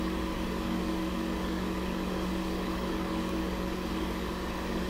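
Steady background hum with a few faint steady tones: room noise, with nothing else happening.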